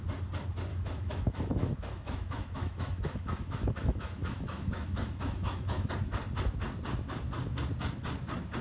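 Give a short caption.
Norfolk & Western 611, a 4-8-4 steam locomotive, working hard, its exhaust beating in a rapid, even rhythm that grows louder as it approaches. Under it runs the steady low drone of the diesel locomotives pulling the grain train alongside.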